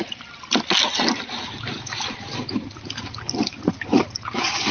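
Irrigation water trickling and splashing from the end of a plastic pipe into a muddy field channel, with a couple of sharp knocks just under a second in.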